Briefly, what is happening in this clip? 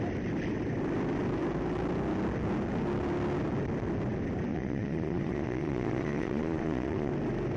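Go-kart engine heard from onboard, loud and running hard at racing speed, its pitch wavering up and down.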